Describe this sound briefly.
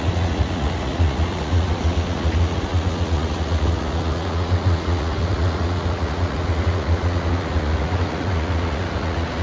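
Steady rush of a mountain stream's small waterfalls cascading over granite boulders.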